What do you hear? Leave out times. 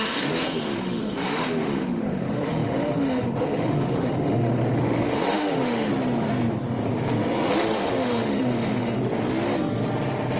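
Race-tuned Yamaha F1ZR two-stroke engine, bored to 116cc, revved hard again and again, its pitch sweeping up and down.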